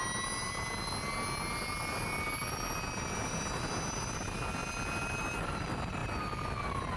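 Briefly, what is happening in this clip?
Ducati V21L electric MotoE racing motorcycle at speed, heard onboard.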